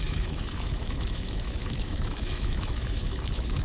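Steady low rumble on a fishing boat at sea: wind buffeting the microphone over the hum of the boat's engine.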